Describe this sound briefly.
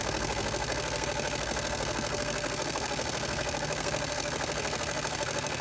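Multi-needle embroidery machine running steadily, its needle stitching rapidly and evenly as it sews a monogram letter.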